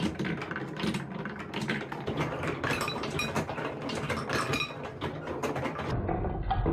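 Plastic balls rolling and clattering down a TrixTrack marble run of wooden and plastic wave-slope track, a dense run of quick clicks and rattles. In the second half, balls come off the end slopes and drop into a bowl of water.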